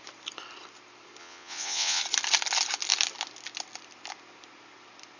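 Plastic wrapper of a Topps trading card pack crinkling in the hands: a few small crackles, then a second or so of dense, louder crinkling about one and a half seconds in, then occasional light crackles.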